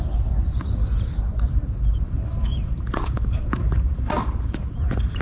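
Sharp knocks of a tennis ball being hit with rackets and bouncing on the court. They start about halfway through, and the two loudest come about a second and a half apart, over a steady low rumble.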